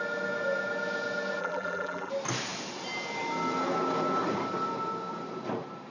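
Fukuoka City Subway 1000N series train running, heard from inside a passenger car. Steady electrical whine tones give way to a sharp clack about two and a half seconds in. After it comes a louder rumbling run with a different, lower set of whine tones that fades toward the end.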